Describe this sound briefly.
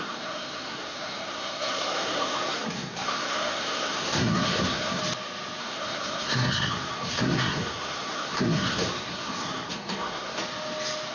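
Large-format inkjet printer running as it prints a vinyl banner.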